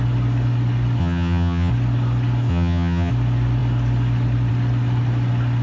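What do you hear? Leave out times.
Saltwater aquarium equipment running: a steady low hum, probably the tank's pump, over an even hiss of moving water.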